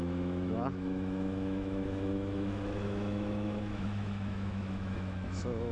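Kawasaki Z900's 948 cc inline-four engine, fitted with a new aftermarket exhaust, running at a steady engine speed while cruising. The pitch holds even throughout.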